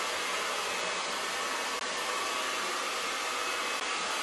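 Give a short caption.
Handheld blow dryer running steadily, blowing air onto a damp dog's coat.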